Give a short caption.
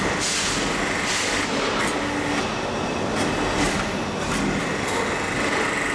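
Metalworking press machinery running loudly and steadily.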